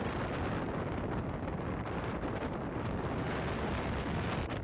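Loud wind buffeting the microphone from a moving bus, over the steady rumble of the engine and road.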